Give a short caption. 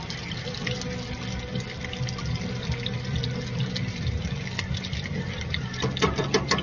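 Crab rangoons deep-frying in oil in a cast iron skillet, the oil sizzling with a dense, steady crackle; the oil is a little too hot.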